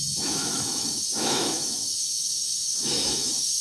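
Slow breathing inside a spacesuit helmet, about three breaths, over a steady hiss.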